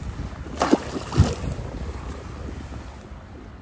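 Two short splashes about a second in as a steelhead is let go over the side of the boat, over a steady low wind-and-water rumble that fades toward the end.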